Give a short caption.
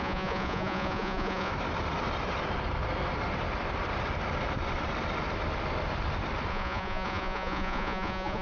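Semi-truck's diesel engine running at low revs as it slowly reverses a double 53-foot-trailer road train, under a steady rushing noise.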